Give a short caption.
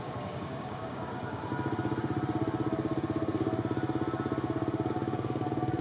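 An engine idling steadily off-screen, with a rapid, even throb.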